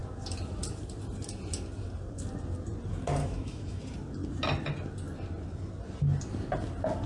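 Light taps and about five sharper knocks of hands and a wooden rolling pin against a wooden chopping board as a ball of dough is pressed flat and rolled out. The knocks start about two and a half seconds in, and the first is the loudest.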